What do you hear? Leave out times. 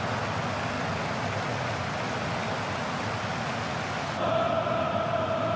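Football stadium crowd sound.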